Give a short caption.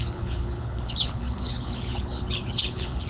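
Eurasian tree sparrows chirping: many short, high chirps come thick and fast and often overlap.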